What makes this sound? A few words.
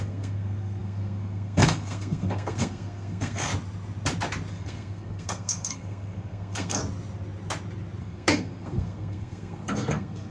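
knocks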